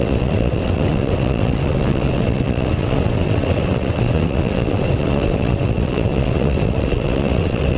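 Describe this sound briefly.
2007 Shelby GT500 at track speed: a steady, loud rumble of engine and wind noise on a camera mounted outside the car.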